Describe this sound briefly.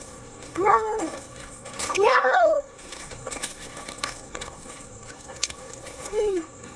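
A young child's wordless cries.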